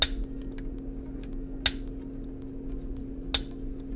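Sharp plastic clicks, three of them spaced about a second and a half or more apart, as a Blythe doll's eye mechanism is worked by hand; the mechanism is sticking and its T-bar is not turning over. A steady low hum runs underneath.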